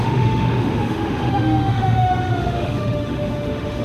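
Electric multiple-unit train running slowly into a station platform, braking. Its traction motors give a high whine that falls slowly in pitch over a steady low hum.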